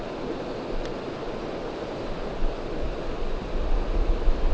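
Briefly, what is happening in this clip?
Steady rush of a flooded creek pouring over a low weir.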